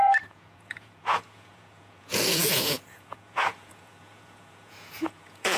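One loud sneeze about two and a half seconds in, with several short, sharp snort-like sounds before and after it.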